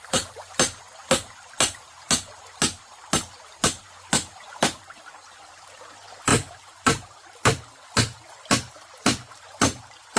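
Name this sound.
hammering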